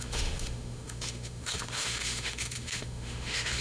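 Pages of a paperback guidebook turned by hand: faint papery rustling with a few sharper flicks of individual pages.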